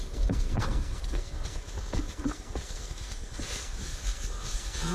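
Horses walking through dry fallen leaves: irregular hoof steps with leaf rustle. A short vocal sound comes near the end.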